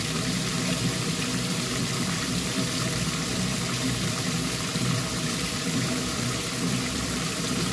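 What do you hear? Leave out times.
Water spraying into the stainless tub of a 1957 Blackstone 350 automatic washer and splashing onto a load of work pants, a steady unbroken rush with a low hum beneath it.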